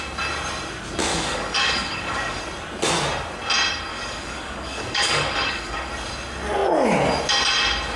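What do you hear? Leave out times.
Cable-pulley machine worked in repetitions.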